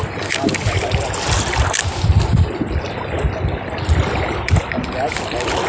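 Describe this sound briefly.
Water slapping and lapping against the hull of a small wooden fishing boat drifting at sea, with low thuds and a few sharp clicks and knocks from the boat and rods.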